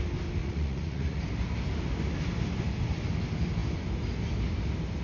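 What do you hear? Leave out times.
A loaded goods train of tarpaulin-covered open wagons rolling past steadily, with a continuous rumble and clatter of wheels on rails.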